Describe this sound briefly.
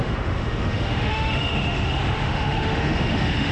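KA100 two-stroke kart engine running hard at high revs.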